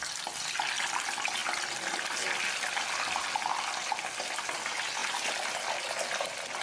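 Tilapia pieces deep-frying in hot oil: a dense, steady sizzle full of fine crackles, growing fuller about half a second in as more pieces go into the oil.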